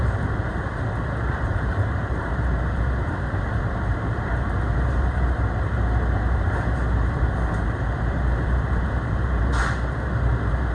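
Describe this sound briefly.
Steady running noise of a moving commuter train heard from inside the car.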